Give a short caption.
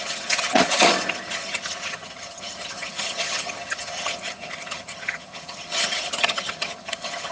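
Two Virginia opossums squabbling through cage wire: irregular bursts of scuffling and crinkling over the plastic cage liner, with a few sharp clicks.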